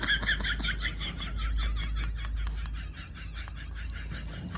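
A person giggling in quick, high-pitched bursts that fade away over the first couple of seconds, with light taps of a cat's paws on a wooden floor.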